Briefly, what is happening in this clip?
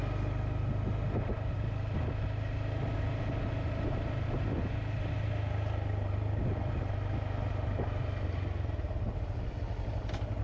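Motorcycle riding steadily along a city street, heard from the bike itself: a constant heavy low rumble of wind on the microphone over the bike's running noise.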